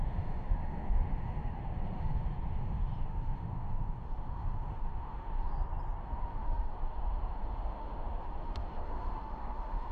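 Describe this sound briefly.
Airbus A330-200 airliner with General Electric CF6 engines on final approach, its jet engine noise slowly growing louder as it nears. Heavy, uneven wind rumble on the microphone underneath.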